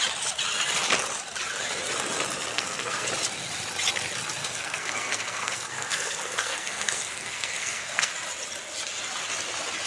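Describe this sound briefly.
Small RC rock crawler's electric motor and gearbox whining, the pitch rising and falling with the throttle, with scattered clicks from the wheels and the towed trailer rolling on concrete.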